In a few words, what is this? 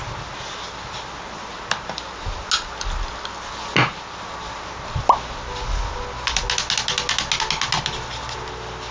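ice in glass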